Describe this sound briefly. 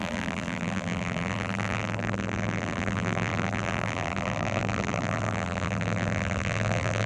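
AS350 B3 Esquilo helicopter's main rotor and single turbine engine, with a steady rotor chop that grows gradually louder as the helicopter approaches to land and comes overhead.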